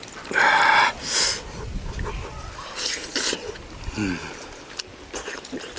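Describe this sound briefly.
Crisp-skinned roast whole chicken being torn apart by hand and bitten into.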